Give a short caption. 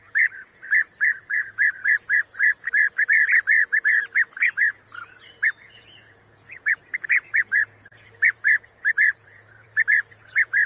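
European bee-eaters calling.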